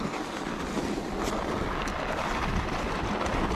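Bicycle on Schwalbe Ice Spiker Pro studded tyres rolling over packed snow: a steady rolling noise from the tyres and bike that grows slightly louder.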